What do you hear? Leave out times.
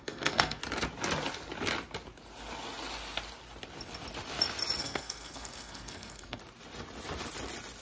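Kitchenware and packages set down on a table with sharp knocks and clinks, and a plastic bag of granola rustling and crinkling. Later, granola clusters pour into a ceramic bowl with a dry rattle.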